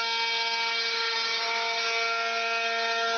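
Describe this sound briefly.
Router spindle on an automatic wood-carving machine whining steadily at high speed as its cutter mills a pattern into a wooden post.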